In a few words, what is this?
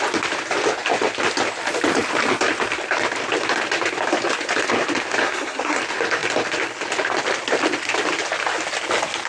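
rain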